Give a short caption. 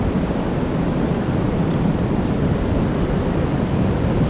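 Wind buffeting the microphone.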